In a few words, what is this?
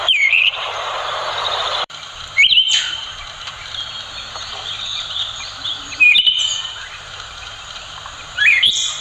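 thrush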